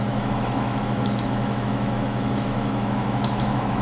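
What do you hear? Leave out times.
A few soft computer mouse clicks, some in quick pairs, over a steady low electrical hum.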